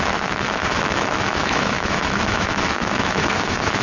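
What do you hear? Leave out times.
Steady rain falling, an even hiss of drops.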